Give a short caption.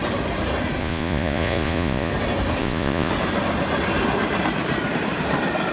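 Freight cars of a mixed freight train rolling steadily past: a continuous rumble with wheels clacking over rail joints and faint wheel squeals at times.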